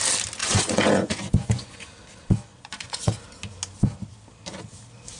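Clear plastic packaging bag crinkling as it is handled and opened, then a few light knocks and taps of items being set down on the kitchen counter.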